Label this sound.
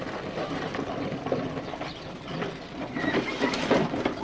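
tricycle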